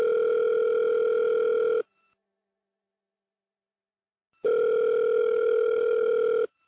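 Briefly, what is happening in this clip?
Telephone ringback tone on a call.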